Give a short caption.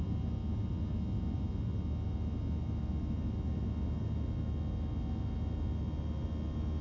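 Steady cabin drone of a jet airliner in flight: a loud, even, deep rumble of engines and airflow, with faint steady tones above it.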